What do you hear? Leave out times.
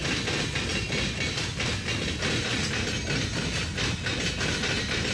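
Freight tank cars' wheels clattering across a railroad diamond crossing in a steady stream of clacks.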